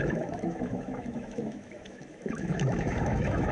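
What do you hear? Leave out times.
Scuba diver's regulator breathing heard through an underwater camera housing.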